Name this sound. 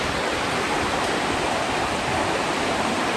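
stream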